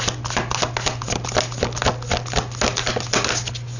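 A deck of tarot cards being shuffled by hand: quick, irregular clicks and flicks of card on card, loudest near the end and stopping shortly before it.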